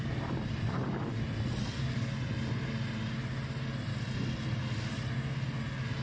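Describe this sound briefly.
Claas Jaguar self-propelled forage harvester at work chopping grass, its engine and chopper running with a loud, steady drone and a rushing noise of crop being blown through the spout, and a tractor engine running alongside. The sound eases slightly in the later part as the harvester turns away.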